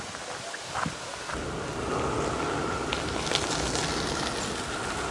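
Footsteps on a gravel path, faint and about two a second, from someone walking. About one and a half seconds in they give way to quiet outdoor background with a faint steady high whine and a few small clicks.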